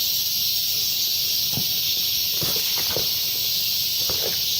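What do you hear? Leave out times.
A steady high-pitched insect chorus, with a few faint soft rustles of footsteps and brushing through the plants.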